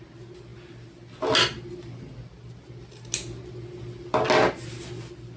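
Small embroidery scissors snipping sewing thread: a short sharp snip about three and a half seconds in, between two louder knocks as the scissors and work are handled, about one and a half and four and a half seconds in.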